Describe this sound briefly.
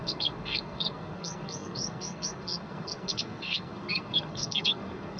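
Small songbirds chirping.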